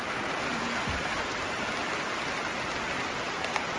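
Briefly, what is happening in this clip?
Steady rain falling, with a few faint clicks of single drops.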